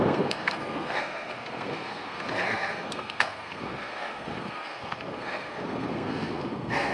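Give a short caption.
Electric mountain bike rolling down a dirt trail: a steady rush of tyres on dirt and moving air, with scattered sharp clicks and rattles as the bike goes over bumps.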